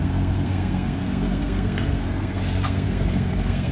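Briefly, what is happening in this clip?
Motorboat engine running steadily at low revs as the boat moves away through the lock, its hum slowly fading.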